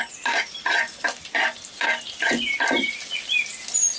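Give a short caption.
Spices and curry leaves sizzling and crackling in hot oil in a clay pot, with a wooden spoon stirring and knocking against the pot in a quick run of sharp clicks.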